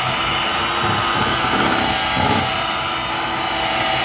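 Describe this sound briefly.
Proctor Silex electric hand mixer running steadily, its beaters whipping a thick cream mixture in a glass bowl, with a few short knocks scattered through.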